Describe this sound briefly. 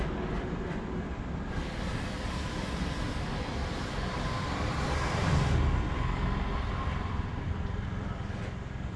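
Pressure washer spraying water onto a motorcycle, in two long bursts.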